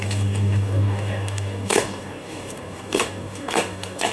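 Fluffy shaving-foam slime squished and poked with fingertips. Trapped air pops out in four sharp little clicks over the second half. A low steady hum underneath is strongest for the first two seconds.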